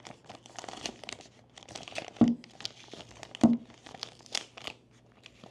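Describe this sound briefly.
Packaging being handled during an unboxing: crinkling and rustling throughout.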